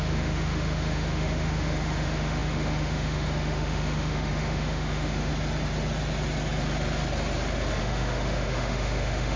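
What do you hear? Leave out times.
Jeep LJ's 4.0-litre straight-six idling while the steering is turned lock to lock to bleed air from a newly installed PSC power steering pump and steering box.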